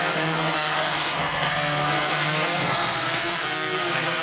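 Several racing motorcycle engines revving hard, their pitch rising and falling as the riders accelerate and shift, over an even background noise.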